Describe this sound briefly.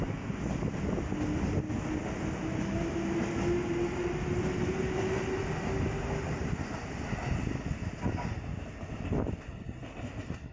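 Kintetsu 9020-series and 8600-series electric train pulling out and accelerating.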